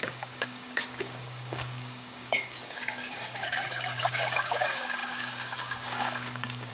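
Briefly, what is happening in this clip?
Metal kettle set down on a titanium wood-burning hobo stove with a few sharp clinks.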